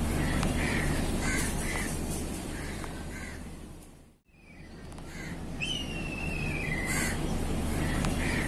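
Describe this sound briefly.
A bird calling: a whistled note slides down.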